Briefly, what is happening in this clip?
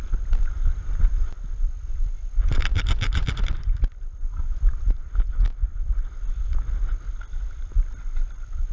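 Water sloshing and splashing around a Bernese Mountain Dog wading in shallow lake water, with wind buffeting the camera housing strapped to her back.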